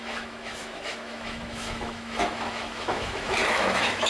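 Slow, shuffling footsteps and light knocks of people easing an elderly woman through a doorway, over a steady low hum, with a louder scraping, rattling noise near the end.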